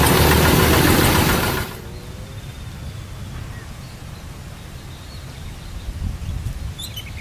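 Single-cylinder diesel engine of a two-wheel hand tractor running loudly, which stops abruptly about two seconds in. A quieter, uneven low rumble follows as another hand tractor's diesel is hand-cranked, with a few faint clicks near the end.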